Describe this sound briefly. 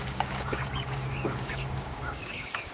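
Young chickens chirping and clucking in short scattered calls as they peck at Japanese beetles tipped into their water dish, with a few sharp taps.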